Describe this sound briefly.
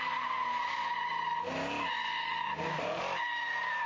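Car doing a burnout, its tyres squealing in a long, steady, high-pitched note without a break. The engine revs dip and climb again and again underneath.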